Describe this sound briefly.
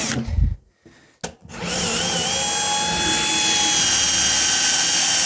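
Electric drill boring holes through the top of a plastic drum.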